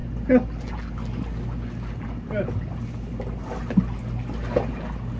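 Pool water lapping and sloshing softly as a man moves through it beside a large inflatable pool float, with a few brief voice sounds over a steady low hum.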